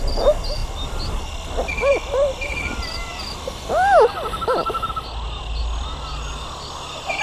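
Giant panda calling: a run of short calls that rise and fall in pitch, the longest and loudest about three and a half seconds in, over a low rumble.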